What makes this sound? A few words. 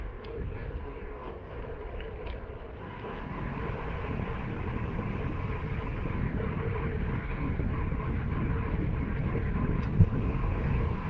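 bicycle riding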